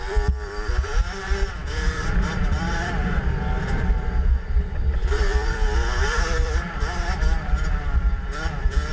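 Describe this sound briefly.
65cc two-stroke youth dirt bike engine revving up and down as it is ridden hard over a rough trail, with heavy wind rumble and bumps on the helmet-mounted microphone.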